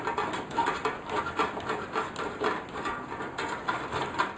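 An E27 screw-base LED bulb being turned by hand into a bulkhead light's lampholder: a string of small irregular clicks and scrapes as the thread turns.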